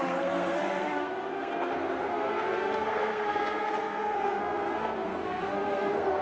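Several dwarf race cars with motorcycle engines running hard together at racing speed, a steady layered engine note whose pitches waver slightly as the cars lap.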